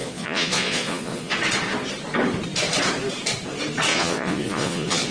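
Sharp, irregular clicks and knocks, about one a second: chess pieces set down on the board and chess-clock buttons pressed during a blitz game.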